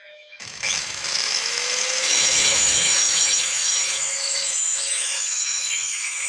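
Angle grinder with an abrasive disc starting about half a second in, its motor tone rising as it comes up to speed. It then runs steadily, grinding along the edge of a spring-steel cleaver blade.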